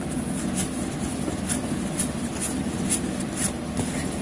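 Magic: The Gathering cards being flipped through by hand, each card sliding off the one behind it with a faint, light swish about twice a second, over a steady low hum.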